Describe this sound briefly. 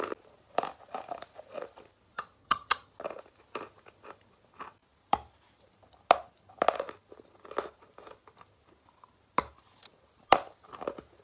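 Wet "Valuichik" chalk being bitten and chewed: a continual run of sharp, irregular crunches with wetter chewing sounds between them.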